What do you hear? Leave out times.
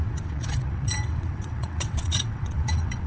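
Light metallic clicks and clinks of hand tools and hardware being handled while working on the blower motor and its mounting band, scattered irregularly throughout.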